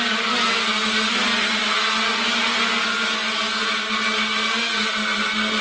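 Quadcopter's electric motors and propellers buzzing steadily as it hovers, holding one pitch.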